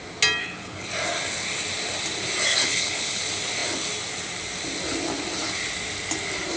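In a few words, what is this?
frying pan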